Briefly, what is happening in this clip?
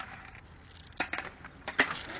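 Skateboards on concrete.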